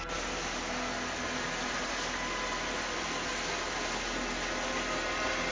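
Steady wind and sea-surf noise, with faint sustained tones underneath.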